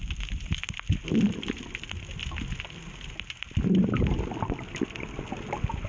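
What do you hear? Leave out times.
Underwater sound through a diving camera: a muffled wash of water with a steady hiss, broken now and then by bursts of gurgling bubbles.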